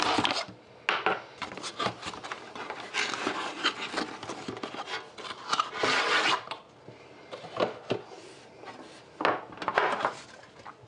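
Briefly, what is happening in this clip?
Hands working a sealed cardboard trading-card box open: irregular bursts of scraping and rubbing of cardboard as the box is handled and its inner box is slid out of the sleeve.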